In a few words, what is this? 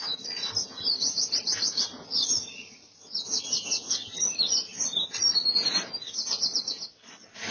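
bird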